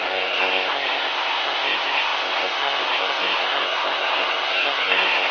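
Steady drone of a single-engine propeller airplane's engine, propeller and airflow, heard inside the cockpit in flight.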